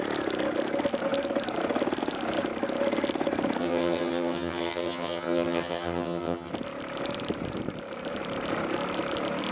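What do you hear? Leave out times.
Motorcycle engine running at low, fairly steady revs while riding a rough rocky track, with clatter from the bike over stones.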